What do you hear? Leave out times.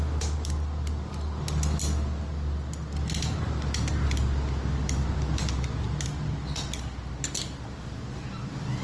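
Irregular sharp clicks and light metallic clatter of pincers and a blade working the old sole loose from a shoe, over a steady low hum.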